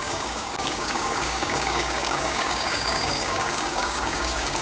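Fish curry bubbling steadily in a kadai over raised heat, a watery simmer with small pops, while a spatula stirs through it.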